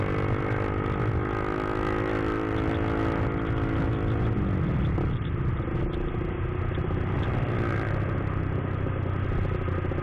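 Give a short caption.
Suzuki GSX-R150 single-cylinder engine through a CLDX Monster aftermarket exhaust, heard from the saddle while riding.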